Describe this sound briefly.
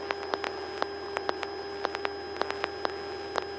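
Light aircraft cockpit sound heard through the headset intercom feed: a steady electrical whine with many irregular faint clicks, over a faint low engine drone.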